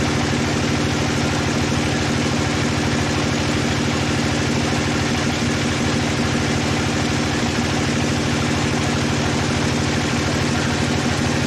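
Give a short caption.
Band sawmill running steadily, its blade cutting along a teak log, with a steady machine drone underneath.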